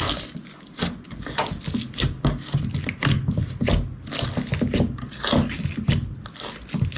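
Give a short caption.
Clear slime being kneaded and mixed by hand.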